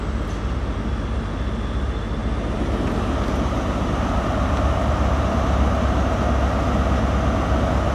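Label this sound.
diesel locomotive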